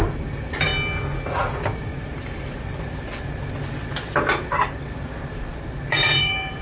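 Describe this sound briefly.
Metal tongs clinking and tapping against the side of a pot while bagels are turned in the boiling water: a few light knocks.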